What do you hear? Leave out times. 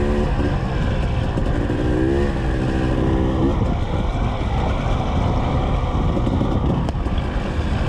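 KTM 300 XC-W TPI two-stroke enduro engine running under the rider on a trail.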